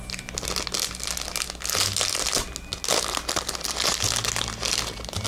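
Clear plastic bag crinkling in the hands as it is handled and worked open, with irregular crackles that are loudest about one and a half to two and a half seconds in.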